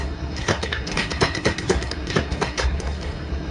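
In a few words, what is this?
playing cards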